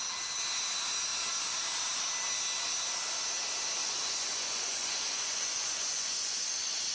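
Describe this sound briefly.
Jet engines of a four-engined jet airliner running on the runway.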